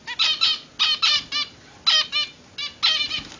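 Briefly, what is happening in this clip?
Zebra finches calling.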